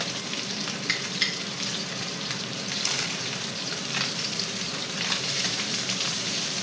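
Sheepshead fish pieces sizzling steadily as they pan-fry until crispy in a skillet, with a few light clicks as the pieces are turned in the pan.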